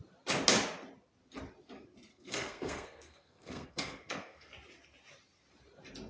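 Door lever handle being worked up and down, its lock mechanism clicking and rattling in four or five short strokes about a second apart; the first stroke is the loudest.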